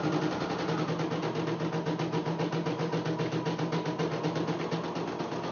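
CNY E900 portable computerised embroidery machine stitching a design, its needle bar running in a fast, even rhythm of strokes over a steady motor hum.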